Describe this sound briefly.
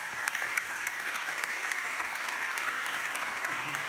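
A crowd of guests applauding, with steady dense clapping throughout.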